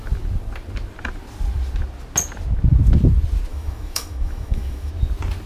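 Scotch-Brite flat mop being pushed across a tiled floor, heard through a camera on the handle as a low rumble of handling noise. About half a dozen sharp clicks and knocks come from the mop head and handle, with a louder scrubbing patch about two and a half seconds in.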